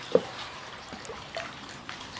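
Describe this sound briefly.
Hot-spring water trickling steadily into a shallow footbath pool, with small drips and splashes throughout.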